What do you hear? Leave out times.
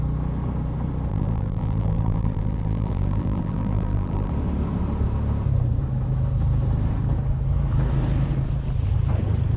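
Motorcycle engine running steadily while riding, with wind and tyre noise on a wet road.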